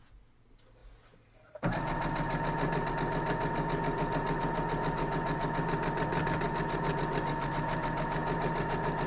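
Domestic electric sewing machine stitching a seam through quilt fabric: after a short pause it starts abruptly about two seconds in and runs at a steady, fast stitching pace, with a steady motor whine.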